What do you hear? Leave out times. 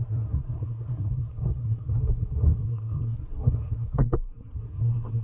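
Wind rumbling on the microphone and choppy water slapping against a kayak's hull.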